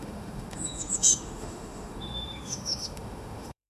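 Small songbirds chirping: a quick run of high chirps about a second in and another near three seconds, over a faint hiss, cut off suddenly just before the end.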